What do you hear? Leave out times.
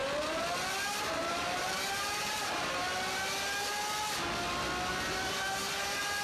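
Ferrari F12's naturally aspirated F140 V12 running a full-throttle dyno pull from first gear.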